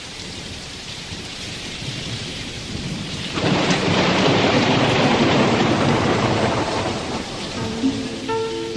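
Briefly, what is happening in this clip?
A rainstorm.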